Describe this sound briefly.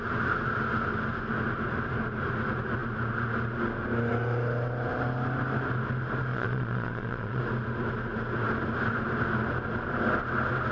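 Onboard sound of a car being driven on a race circuit: a steady engine note under constant road and wind noise.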